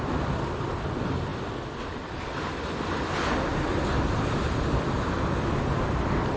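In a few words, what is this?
ocean surf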